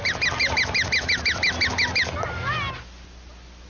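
Rapid run of high-pitched squeaky duck quacks from a toy, about seven a second for two seconds. A couple of gliding squeaks follow, then it cuts off suddenly about three seconds in.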